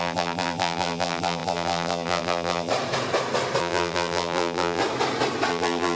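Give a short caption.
Steam locomotive running.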